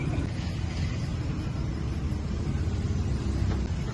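Steady low rumble of outdoor street noise.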